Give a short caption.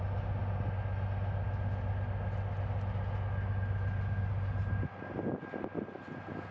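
A train running.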